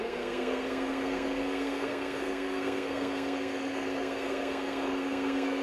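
SilverCrest electric stand mixer switched on with a click, its motor spinning up within half a second and then running loud and steady at one pitch, the beaters whisking eggs as sugar is added little by little.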